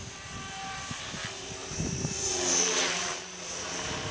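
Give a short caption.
Radio-controlled model helicopter in flight: a steady whine from its motor and rotor blades that sweeps down and back up in pitch several times as it passes and manoeuvres.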